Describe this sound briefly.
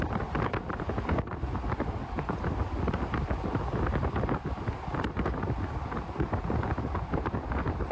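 Wind buffeting the microphone: a loud, uneven low rumble broken by frequent crackles.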